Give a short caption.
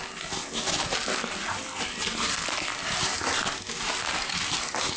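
Footsteps and rustling from walking on a dirt and grass path, heard as irregular clicks and scuffs.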